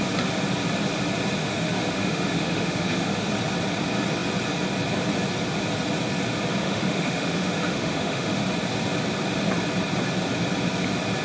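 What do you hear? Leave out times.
Steady whir of a kitchen range-hood fan over a wok of stir-frying vegetables.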